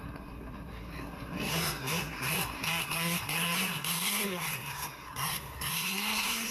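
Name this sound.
RC car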